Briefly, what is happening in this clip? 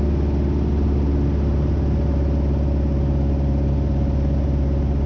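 The 180 hp Lycoming O-360 four-cylinder engine and propeller of a Vans RV-6A, heard in the cockpit and running steadily on final approach.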